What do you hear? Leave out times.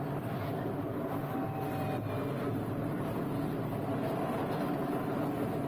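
Small open-carriage tourist train running steadily, heard from aboard: a continuous drone of its engine and running gear.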